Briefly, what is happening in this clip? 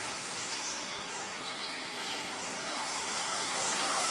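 Outdoor urban ambience.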